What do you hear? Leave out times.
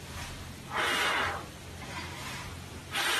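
A man's forceful exhalations during a Pilates abdominal exercise.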